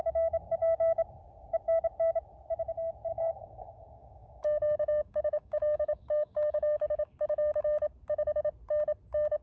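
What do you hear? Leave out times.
Morse code (CW) on an Elecraft KX2 transceiver: one steady tone keyed on and off in several runs of dots and dashes during an exchange of calls and signal reports. Between the runs there is the hiss of the radio's narrow CW filter.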